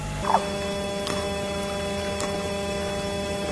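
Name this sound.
electrical hum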